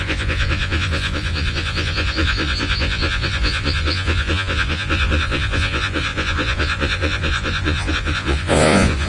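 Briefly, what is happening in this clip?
Dog panting steadily with its tongue out.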